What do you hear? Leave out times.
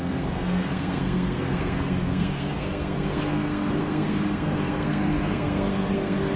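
Jet boat's outboard motor revving up as the boat gets under way.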